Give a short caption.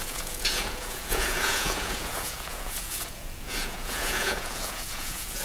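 Blocks of dyed gym chalk crushed and crumbled between the fingers: a gritty, crunching crackle in irregular flurries as the chalk breaks down to powder, with a few sharp snaps as pieces break off.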